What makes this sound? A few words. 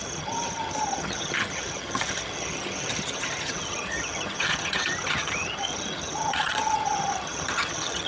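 cricket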